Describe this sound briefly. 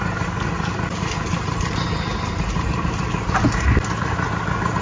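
A small boat's outboard motor running steadily at low speed.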